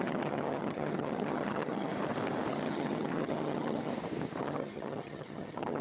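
Wind buffeting the microphone of a phone filming from a moving motorcycle, over the rush of traffic and road noise; it eases briefly about four and a half seconds in.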